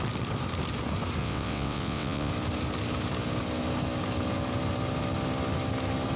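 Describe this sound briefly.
Modenas NS200's single-cylinder engine running at about 120 km/h under heavy wind rush over the microphone.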